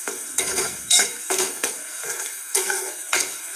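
Steel spoon stirring and scraping against a metal pan, about two strokes a second, while ground onion paste sizzles in hot oil as it fries.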